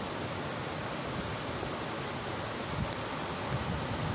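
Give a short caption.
Heavy rain pouring down, a steady unbroken hiss of a downpour.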